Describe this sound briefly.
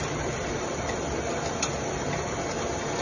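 Pot of water heating on a stove burner just short of a full boil: a faint steady hiss with scattered small ticks and pops as bubbles form and collapse on the hot bottom.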